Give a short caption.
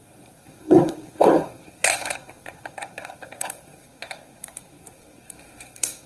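Scattered clicks and short metal scrapes as a Helios 44-2 lens and an extension tube are unscrewed and fitted onto a Canon EOS 2000D DSLR, twisting on the M42 thread and bayonet mount. Several clusters of clicks come with quiet gaps between them.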